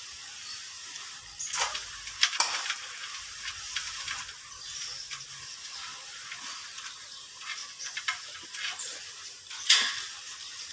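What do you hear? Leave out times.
A few separate metal clinks.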